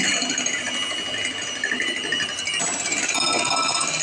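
Electric hand mixer running, its beaters whipping egg whites in a bowl. The motor's whine is steady, then shifts higher and a little louder about three seconds in.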